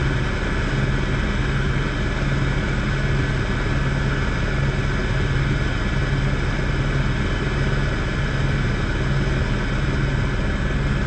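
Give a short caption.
Helicopter in steady cruise heard from inside the cabin: the engine and rotor make a constant noise with a steady whine on top and a low, regular pulsing underneath.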